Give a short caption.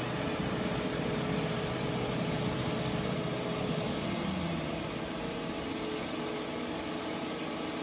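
Self-propelled feed mixer wagon's engine running hard while its front loading cutter mills silage from the bunker face, the pitch rising and falling with the load.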